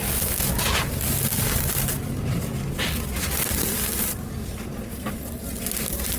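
Dry, dusty lumps of reddish earth crumbled in the hands and poured back down, a gritty rustle with small crackles as the grains fall. A low rumble lies beneath, strongest at the start.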